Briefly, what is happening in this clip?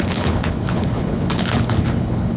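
A small puppy busy with a chew toy in a fleece dog bed: faint, scattered crinkling and crunching in about five short bursts.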